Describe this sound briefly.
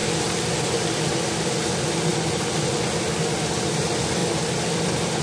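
Kitchen range hood fan running steadily, a hum with a broad hiss, over shrimp sizzling in oil in a wok.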